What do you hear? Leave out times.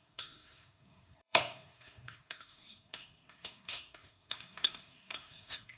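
A metal spoon scraping and clinking against a small ceramic bowl as yogurt is scooped out into a mixing bowl: an irregular run of scrapes and taps.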